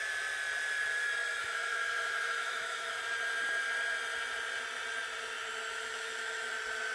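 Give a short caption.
Battery-powered caulking gun motor whining as it drives a bead of urethane windshield adhesive onto the glass.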